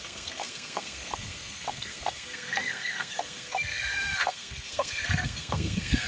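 A broody hen clucking in short repeated calls among her feeding chicks, with higher chick cheeps here and there and a few dull low knocks in the second half.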